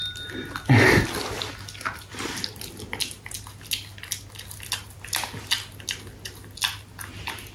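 A Maltese puppy crunching and chewing food in a series of small, irregular crunches, after a sharper noise about half a second in. At the start, the ring of the bell it has just been rung dies away.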